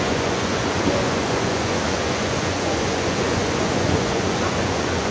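Steady, even rush of Athirappilly Falls, a large waterfall on the Chalakudy River, its water pouring down the cliff.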